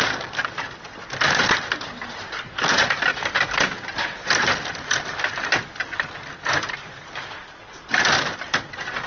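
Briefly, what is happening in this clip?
Rod hockey played on a Stiga Play Off table: the sliding and spinning rods and plastic players give irregular sharp clacks and knocks, some in quick rattling clusters, as the puck is struck and knocked about the rink.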